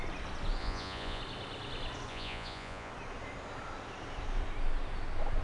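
Forest ambience: a steady rush of outdoor noise with a few short high bird calls between about a half and two seconds in, and low rumbling on the microphone that swells near the end.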